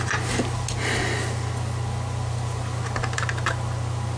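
A few faint, sharp clicks and taps, the clearest just after the start, as small brass exhaust stacks are handled and pressed into the holes of a model locomotive hood shell.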